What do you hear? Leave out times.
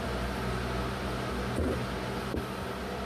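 Steady low room hum with about six light, sharp taps and clicks at irregular intervals.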